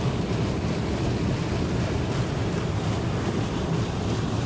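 Water gushing in a steady, heavy rush from a large outlet into a canal, churning and foaming where it hits the surface.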